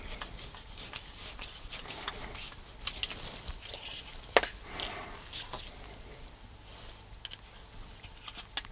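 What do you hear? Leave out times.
Scattered clicks, taps and light rattles of hard plastic RC car parts being handled and a hand screwdriver turning small screws into a plastic chassis.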